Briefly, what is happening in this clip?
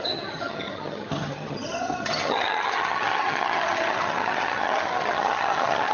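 Volleyball play on a hardwood gym court: the thuds of the ball being struck and bouncing, over players and spectators shouting and calling out, echoing around the gym.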